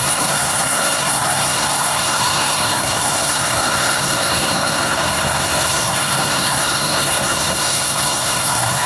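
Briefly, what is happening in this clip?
Band sawmill running with a steady low machine hum.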